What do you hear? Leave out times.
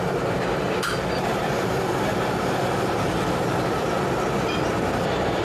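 Gear hobbing machine running steadily, its hob cutting helical teeth into a green gear blank, with a constant mechanical drone and clatter.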